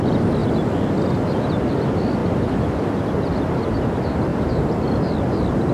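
Pacific surf breaking along a sandy beach: a steady, deep rush of waves with no single break standing out.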